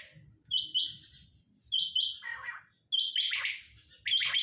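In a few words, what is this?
quail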